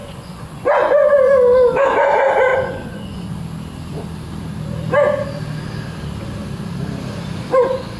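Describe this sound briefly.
A short-haired dog barking.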